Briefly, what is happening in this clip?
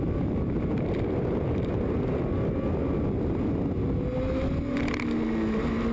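A racing sport bike's engine heard on board at speed, running hard under heavy wind rumble, its note rising and falling through the gears.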